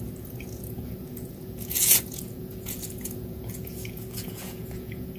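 A person slurping and chewing glass noodles (yum woon sen) from chopsticks, wet eating sounds with two louder slurps, about two seconds in and near the end.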